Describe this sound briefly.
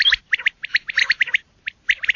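Common quail calling: short, clear, whistled notes repeated in quick runs, mixed with harsher, buzzier calls.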